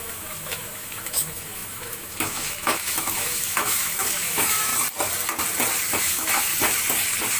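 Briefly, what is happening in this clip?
Curry leaves, coriander leaves and ginger-garlic paste sizzling in hot oil in a metal kadai.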